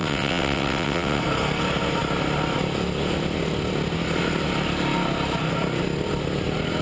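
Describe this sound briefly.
Single-cylinder four-stroke engine of a Honda CRF trail bike running under way, its pitch rising and falling as the throttle is opened and closed. Late on, one sharp click.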